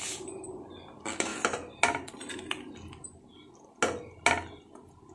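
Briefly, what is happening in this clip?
Steel ladle stirring vermicelli and fox nuts simmering in milk in a pan, knocking and scraping against the pan in a series of irregular clinks.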